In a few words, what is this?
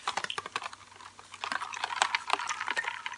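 drink cup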